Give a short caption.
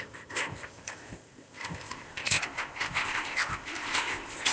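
Garden plants and brush rustling and scraping as hands push through the leaves and around a rusty metal sheet, with scattered knocks and clicks.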